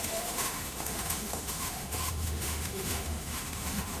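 Raw chicken wings being squeezed and kneaded in a spice marinade by a plastic-gloved hand in a stainless steel bowl: irregular squishing and plastic rustling.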